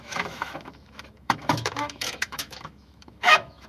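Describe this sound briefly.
Flat-blade screwdriver prying and scraping at the plastic locking catches of a washing machine's control-board housing, with plastic clicks and snaps as the catches give.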